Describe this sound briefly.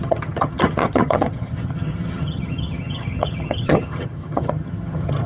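Sharp plastic clicks and knocks as the engine-bay fuse box cover is unlatched and pulled off.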